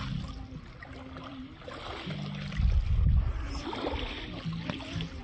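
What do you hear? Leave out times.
Small waves lapping softly on a pebble shore.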